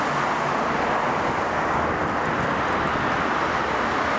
traffic in Milano, Italy - very heavy traffic under the railway bridge - acking ears
extremely heavy traffic in the morning rush hour in one of the principal ways of access to the city. A small sidewalk passes under the railway bridge. When traffic lights are green, cars echo in the tunnel and train passes over, decibels rise to unberable levels. Listen to this noxious recording.
7 November, 09:35